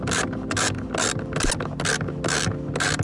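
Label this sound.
ratchet wrench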